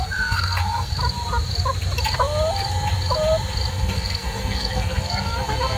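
Hens clucking and chirping in short, scattered calls, over a high insect trill that pulses about twice a second.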